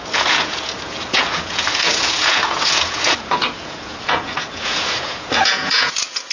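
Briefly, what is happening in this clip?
A string of sharp metal clicks, knocks and scrapes from hand tools working on a rusty steel step bracket under a school bus's rear bumper.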